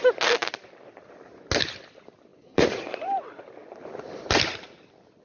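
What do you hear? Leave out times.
Ground-lit fireworks battery firing shots one after another.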